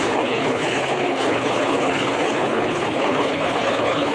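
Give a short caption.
USRA Modified dirt-track race cars' V8 engines running as several cars lap the oval, their pitch rising and falling continuously as they go down the straights and through the turns.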